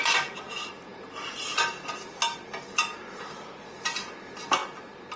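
Gantry plate with plastic V-wheels knocking and clicking against an aluminium V-slot rail as it is set onto the rail and moved along it: about eight separate light knocks, with a faint rubbing between them.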